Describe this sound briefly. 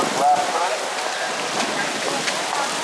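Steady wind noise on the microphone.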